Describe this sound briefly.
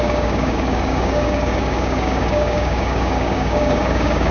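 Isuzu Giga truck's diesel engine idling steadily.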